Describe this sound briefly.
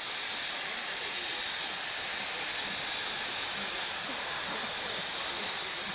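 BR Standard Class 4 2-6-4T steam locomotive blowing off steam.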